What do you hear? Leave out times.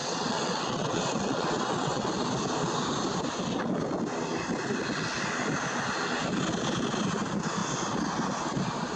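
Boeing 737-800's CFM56 jet engines running at low thrust as the airliner turns and taxis on the runway after landing.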